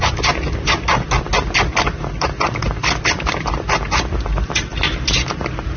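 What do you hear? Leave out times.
Baby Eurasian red squirrel suckling at a feeding syringe's rubber teat.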